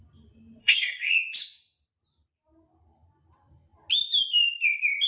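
Chestnut-capped thrush singing two short phrases of clear whistled notes, about a second in and again about four seconds in. The second phrase steps down in pitch and ends on a higher note.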